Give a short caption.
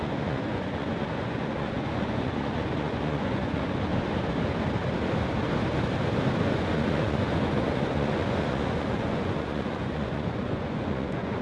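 Heavy surf breaking.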